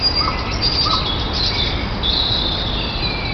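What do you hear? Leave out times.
Several small songbirds singing and calling, with short high chirps and phrases coming on and off, over a steady low background noise.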